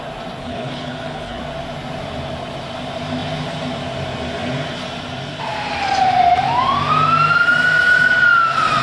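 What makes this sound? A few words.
siren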